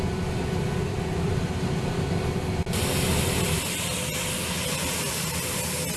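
Palesse GS12 combine harvester with a stripper header running while harvesting wheat: a steady low drone with a humming tone, heard from inside the cab. About halfway through the sound cuts abruptly to an outdoor recording of the combine working, dominated by a loud even hiss over a fainter machine hum.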